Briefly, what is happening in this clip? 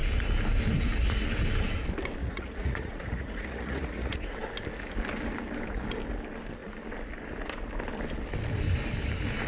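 Trek Top Fuel mountain bike ridden along dirt singletrack: tyres rolling over the trail with many sharp rattling clicks from the bike over roots and rocks, and wind rushing over the microphone in several surges as speed picks up.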